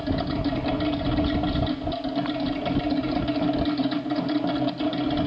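Fast, even Tahitian drumming that accompanies the Ori Tahiti hip-shaking dance, a quick steady run of drum strokes.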